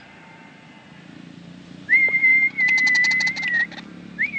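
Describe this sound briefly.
White-breasted waterhen (ruak-ruak) calls.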